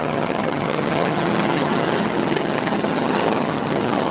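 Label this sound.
helicopter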